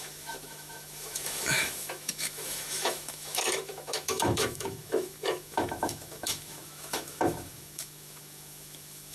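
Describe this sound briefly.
Scattered light metallic clicks and taps from hands working a wire spring clip on a Trabant's cooling-fan housing.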